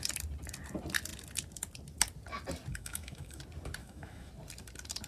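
Candy wrapper crinkling and tearing as it is worked open by hand: irregular small crackles and clicks, the sharpest about two seconds in.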